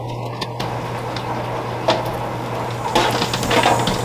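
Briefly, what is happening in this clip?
Scattered knocks and clatter of a plastic litter box and a folding metal stand being handled and carried in through a storm door.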